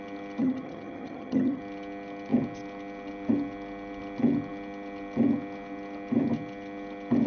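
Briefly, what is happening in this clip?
Warco lathe running with a steady hum.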